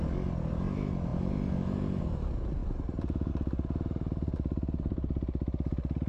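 2019 Honda CRF250RX dirt bike's single-cylinder four-stroke engine running under load on the trail. The revs rise and fall about half a second in, then swing up and down again quickly near the end.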